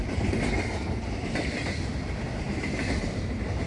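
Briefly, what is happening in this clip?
Double-stack container well cars of a freight train rolling past close by: a steady rumble of steel wheels on rail with rapid clickety-clack over the joints and a faint high wheel squeal that comes and goes.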